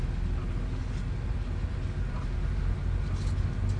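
Mitsubishi L300 minibus driving slowly, heard from inside the cabin: a steady low engine and road rumble.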